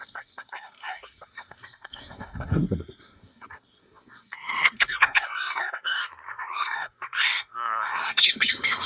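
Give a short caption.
A flock of rose-ringed parakeets squawking and screeching in many short, shrill calls as they feed.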